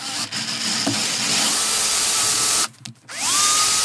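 Cordless drill power-tapping a thread into the cast-iron top slide of a lathe, the motor running under load with a faint whine. About three seconds in it stops briefly, then starts again with a rising whine that levels off to a steady pitch.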